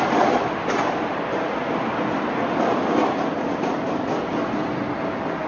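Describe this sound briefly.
Electric commuter trains running on the line.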